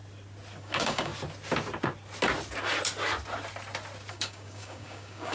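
Belongings being rummaged through and handled: a string of knocks, clatters and rustles, loudest about two seconds in, then lighter handling, over a faint steady hum.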